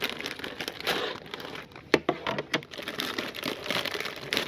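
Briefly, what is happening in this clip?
Plastic Parle-G biscuit packets crinkling and rustling as they are handled and torn open, with many small crackles.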